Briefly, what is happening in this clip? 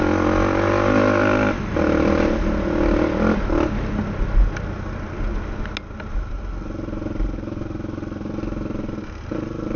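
2005 Honda 400EX ATV's single-cylinder four-stroke engine running under way.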